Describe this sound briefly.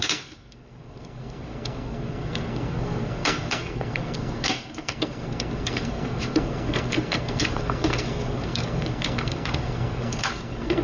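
Plastic snap clips of a Samsung NP305V laptop's top case clicking and popping loose as the case is pried apart with a flat screwdriver: irregular sharp clicks, a few louder snaps among them, over a steady low hum.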